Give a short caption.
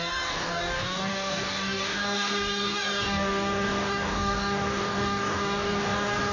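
Teksumo flying wing's electric motor and enlarged propeller spinning up at launch.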